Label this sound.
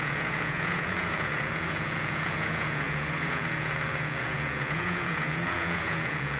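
quadcopter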